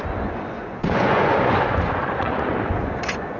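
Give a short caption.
Aerial firework shells bursting in a display.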